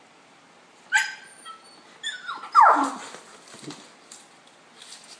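Beagle giving a few high-pitched yips as it plays with a plush toy. The loudest comes about two and a half seconds in and falls steeply in pitch. Faint scuffling follows.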